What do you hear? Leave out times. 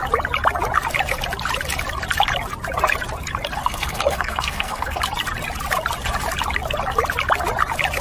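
A thin stream of water splashing steadily onto plastic toy vehicles and the wet floor around them.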